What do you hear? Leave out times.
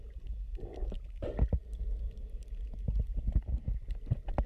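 Underwater sound recorded through a GoPro's waterproof housing while snorkeling: rumbling surges of moving water and gurgling, broken by frequent sharp clicks and knocks.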